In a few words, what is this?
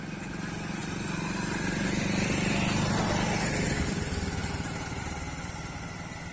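vehicle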